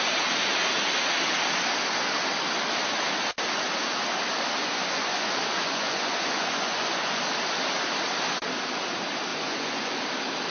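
Creek water rushing: a steady, even rush with no rhythm, broken by a split-second gap about three seconds in.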